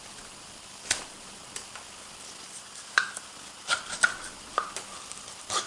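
Morakniv 106 carving knife slicing shavings from a fresh maple spoon handle: a string of short, crisp cuts at irregular intervals, coming closer together in the second half.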